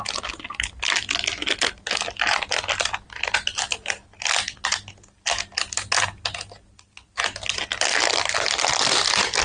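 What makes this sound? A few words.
candy wrapper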